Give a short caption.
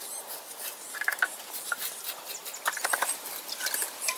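Sporadic light taps, knocks and scrapes of hand work: a wooden pestle striking plant matter on a stone slab and paint brushes stroking an earth wall.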